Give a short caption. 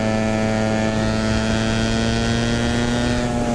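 Honda motorcycle engine running at steady revs.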